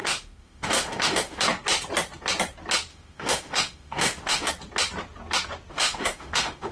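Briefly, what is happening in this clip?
Keys of a LEGO Ideas 21327 Typewriter being typed on.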